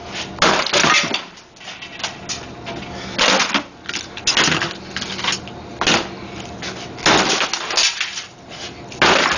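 Hammer blows smashing a refrigerator ice maker module: about nine sharp hits at uneven spacing, each with a crack and rattle of breaking parts.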